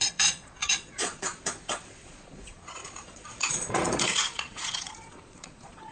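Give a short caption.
Forks and spoons clinking and scraping against ceramic plates and bowls during a meal: irregular sharp clinks, some in quick runs.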